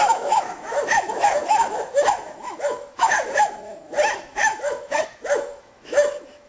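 Several young dogs barking at a chicken. The barks are short and high-pitched, several a second at first, then more spaced out.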